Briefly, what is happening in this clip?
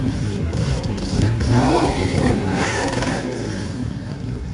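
Many motorcycle engines idling and revving at once, with repeated overlapping rises and falls in revs.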